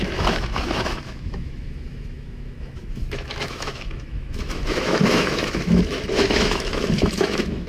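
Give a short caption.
Hands rummaging among fish and ice in a plastic Igloo cooler: ice crunching and rattling in a run of irregular clicks.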